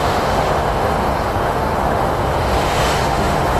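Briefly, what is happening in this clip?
Outdoor rural ambience.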